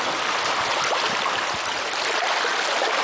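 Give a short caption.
River current rushing and lapping steadily at the water's edge.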